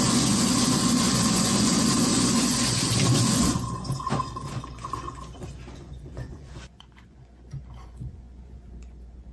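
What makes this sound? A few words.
running tap water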